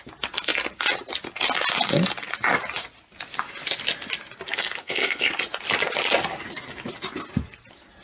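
Plastic wrapping on a stack of comic books crinkling and tearing as it is pulled open by hand, with a sharp snap about a second in.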